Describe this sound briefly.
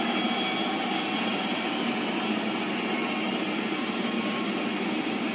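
Steady road and engine noise of a moving car, heard from inside the cabin.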